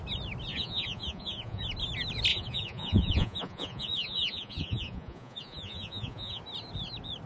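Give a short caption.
Backyard chickens calling.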